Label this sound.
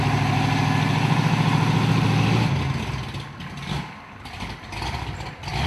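buggy engine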